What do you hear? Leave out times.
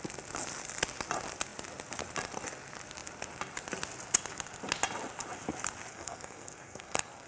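Beaten eggs frying in oil in a pan: a faint, steady sizzle with many scattered small crackles and pops as the omelette sets.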